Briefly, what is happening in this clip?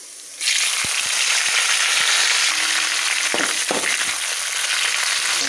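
Spices, green chillies and curry leaves sizzling in hot oil in a metal kadai.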